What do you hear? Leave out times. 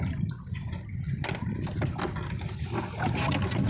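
Fish being handled in a plastic crate, with the fishing line tangled around them: scattered knocks, clicks and a brief rustle over a steady low rumble.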